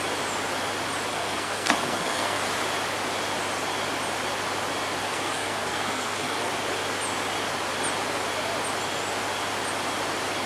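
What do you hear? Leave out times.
A steady, even rushing hiss of outdoor ambience.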